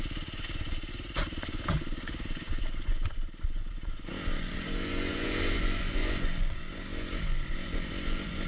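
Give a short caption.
Suzuki RM-Z250's four-stroke single-cylinder engine revving up and down over and over under throttle.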